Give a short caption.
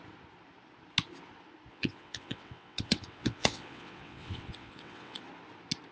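Typing on a computer keyboard.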